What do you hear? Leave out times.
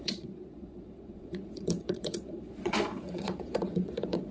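Irregular clicks and light taps, like small parts and hand tools being handled on a workbench.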